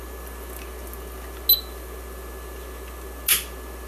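A single sharp click about three and a half seconds in, from the toggle switch of an Anatek 50-1D bench power supply being flipped, over a low steady hum.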